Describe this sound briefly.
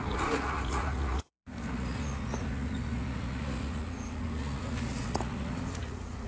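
Benchtop drill press running with a steady motor hum while its spiral auger bit bores into a pine board, the cutting giving a dense, uneven scratching.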